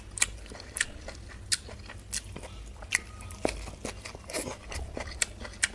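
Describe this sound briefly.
Close-miked eating: chewing and biting with crisp crunches and wet mouth clicks, from a mouthful of fried papad and kadhi-soaked rice and pakoda eaten by hand.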